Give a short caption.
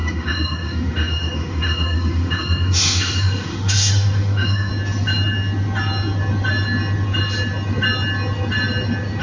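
Tier 4 F125 diesel locomotive pulling slowly into a station.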